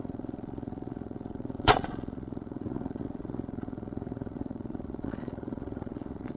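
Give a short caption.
Small petrol engine of an electrofishing rig running steadily.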